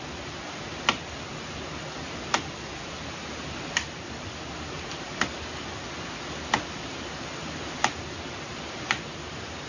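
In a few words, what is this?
knife chopping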